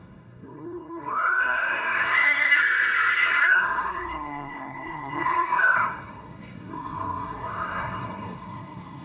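Tom cat yowling loudly in an angry caterwaul: a long, wavering howl of about five seconds that starts about a second in and rises in pitch near its end, then a shorter, lower yowl. It is an aggressive warning at another cat.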